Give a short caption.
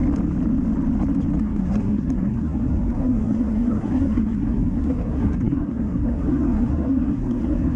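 Mountain bike descending a trail at speed: a steady, loud, deep rush of wind on the microphone and tyre rumble, with faint clicks and rattles scattered through.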